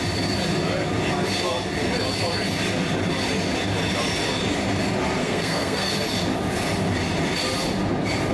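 Comeng electric suburban train running, heard from inside the carriage: a steady loud rumble of wheels and running gear, with a thin high-pitched wheel squeal that comes and goes.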